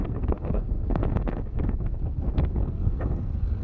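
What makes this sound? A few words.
drag car engine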